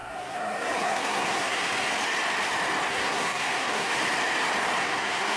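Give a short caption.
Electric passenger train passing close by at a level crossing: a loud, steady rush and rumble of wheels and carriages going past.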